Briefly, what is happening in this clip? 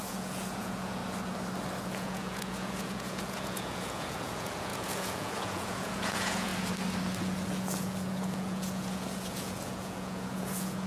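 A steady machine hum with one strong low tone, growing slightly louder, with a few faint clicks.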